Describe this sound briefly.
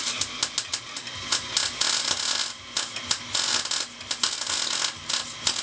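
Wire-feed welder arcing on square steel tubing: three runs of crackling sputter.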